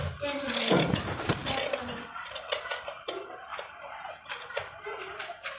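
Tailor's scissors cutting through sequin-embroidered fabric: a run of short blade snips and clicks, with one sharp, louder click a little over a second in.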